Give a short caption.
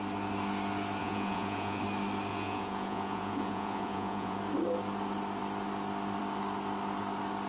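Arçelik 5083 front-loading washing machine in its wash phase, its motor humming steadily as the drum turns an overloaded load of wet mixed clothes.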